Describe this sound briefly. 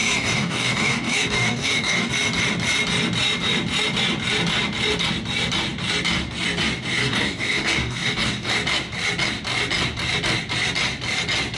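Homemade electric power hacksaw cutting through square steel tubing, its blade sawing back and forth in a steady even rhythm. The saw is driven by an electric motor through a belt and pulley reduction, set up for slower, stronger strokes, and a low motor hum runs under the sawing.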